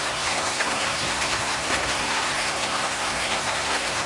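Steady rushing of running water, an even hiss with no pauses.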